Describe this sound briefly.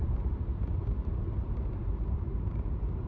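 Steady low road rumble and engine noise heard from inside a car's cabin while driving on a highway.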